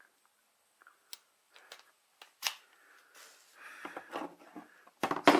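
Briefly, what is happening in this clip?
Scattered clicks and clinks of a hand-held hydraulic ram and its metal fittings being handled and fitted together.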